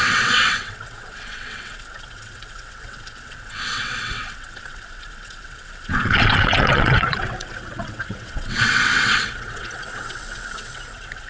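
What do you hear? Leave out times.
Scuba regulator breathing underwater.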